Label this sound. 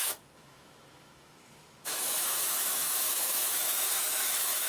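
airbrush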